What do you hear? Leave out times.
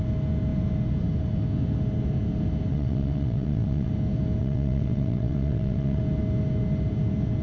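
Steady cabin noise of an Embraer 175 airliner in the climb after takeoff: a dense low rumble of airflow and its GE CF34 turbofan engines.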